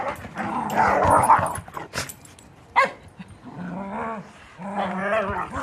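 Dogs growling in rough low grumbles as the adult dogs correct a puppy, with a single sharp bark about two and a half seconds in.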